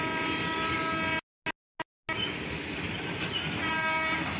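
BOXN freight wagons rolling past on the track, with a train horn sounding in a steady note for over a second at the start and again near the end. The sound cuts out completely for about a second in between.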